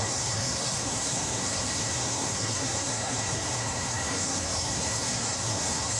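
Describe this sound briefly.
Steady rushing hiss of a paint spray booth's air handling and a compressed-air spray gun laying paint on a car body, with a steady hum and a faint high whistle underneath.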